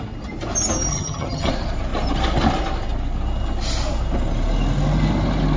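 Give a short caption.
Diesel engine of an automated side-loader garbage truck running and revving up and down as it moves between carts and works its hydraulic arm. A few sharp air-brake hisses come as it stops.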